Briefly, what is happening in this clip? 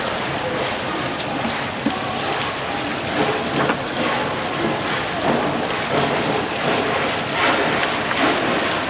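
Water washing and splashing across the deck of a running shaking table (gravity concentrator), a dense, steady, rain-like hiss.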